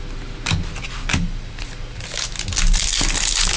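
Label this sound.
card pack wrapper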